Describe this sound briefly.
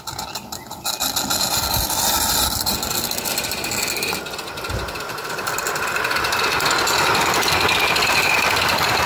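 16mm Association Victory live steam locomotive on 32 mm garden track running with its train of wagons.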